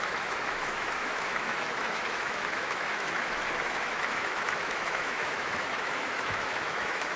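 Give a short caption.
Audience applauding steadily in a reverberant church after a concert.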